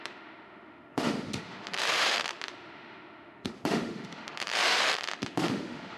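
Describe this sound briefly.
Russian Pyrotechnics РС9620 'ММС' 2.0-inch, 19-shot fireworks cake firing shot after shot.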